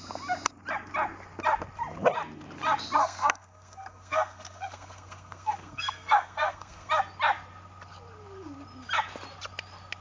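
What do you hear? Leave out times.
Several dogs barking and yipping in repeated short bursts, with whimpers between.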